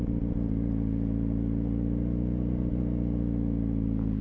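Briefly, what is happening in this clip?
Suzuki GSR400's inline-four engine through twin Yoshimura exhausts, running at low revs during slow tight turns. Its pitch rises and falls gently as the throttle is eased on and off.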